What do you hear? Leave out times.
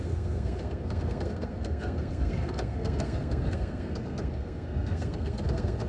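Tokyo Monorail train running along its Alweg beam on rubber tyres, heard inside the car: a steady low rumble with faint irregular ticks and rattles over it.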